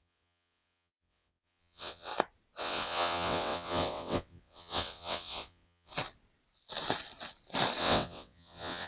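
Clear cling-film-type plastic wrapped around a small plant pot being crinkled and torn off by hand. It comes in several bursts of crackling, starting about two seconds in.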